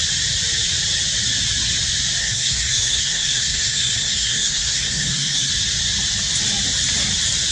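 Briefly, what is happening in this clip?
Steady, high-pitched chorus of insects droning on unchanged, over a low background rumble.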